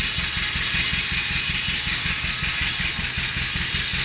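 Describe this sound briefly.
Antique engine running steadily with a fast, even firing beat, powering a belt-driven circular sawmill.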